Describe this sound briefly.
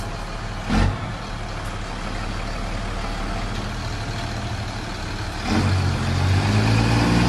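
Straight-piped diesel truck engines revving and pulling away. The engine note climbs, breaks off and drops again over and over as the driver shifts up through the gears.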